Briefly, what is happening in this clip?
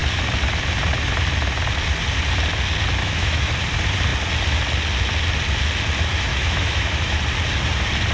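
NASCAR stock car running at speed on an oval, heard through a roof-mounted GoPro as a steady, loud rush of wind noise that all but buries the V8 engine, so lifting off and getting back on the throttle can hardly be heard.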